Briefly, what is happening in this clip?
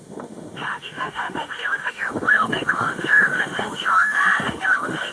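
Gusty dust-storm wind buffeting the microphone, rising and falling.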